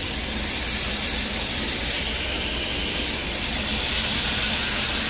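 Catfish pieces sizzling in a skillet of hot melted butter, a steady frying hiss that grows a little louder about four seconds in.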